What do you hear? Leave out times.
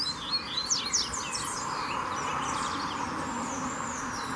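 Lined seedeater (bigodinho) singing.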